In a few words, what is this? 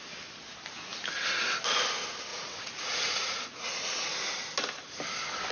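breathing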